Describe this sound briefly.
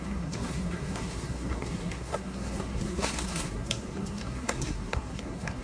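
A person chewing and biting on chicken feet from a bowl of tom yum instant noodles, with scattered small clicks and crunches over a steady low hum.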